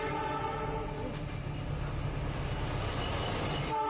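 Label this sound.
train horn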